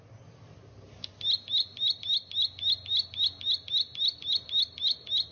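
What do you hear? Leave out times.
Plain prinia (prenjak sawah) singing.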